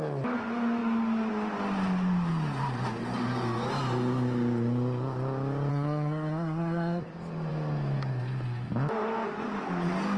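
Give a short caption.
Rally cars' engines revving hard on a special stage. The pitch climbs and falls again and again as the cars accelerate, shift and lift for corners.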